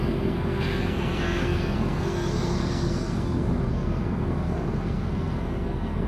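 Steady low engine drone with a held hum from a large passing ship, plausibly one of the Stena ferries, with a brief hiss overhead about half a second in.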